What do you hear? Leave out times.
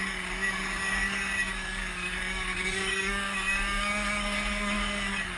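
Dirt bike engine running under steady throttle while riding.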